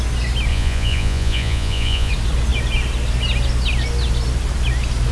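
Small songbirds calling and singing: many short, quick chirps and trills throughout, over a low steady background rumble.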